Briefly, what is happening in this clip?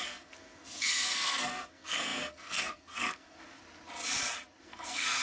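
Hand turning tool cutting into a wooden blank spinning on a wood lathe.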